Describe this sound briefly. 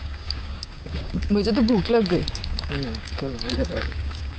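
Voices talking quietly in short phrases over a steady low rumble of wind on the microphone, with scattered small clicks from the camera being handled.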